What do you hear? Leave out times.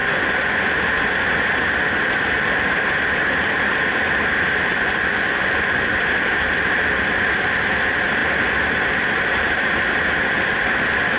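Steady rushing wind noise on a helmet-mounted action camera on a motorcycle at road speed, with a constant high hiss-like whistle over it.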